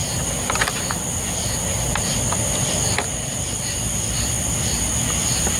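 Night insects calling: a steady high-pitched trill with a softer pulsing call beneath it, and a few scattered sharp ticks.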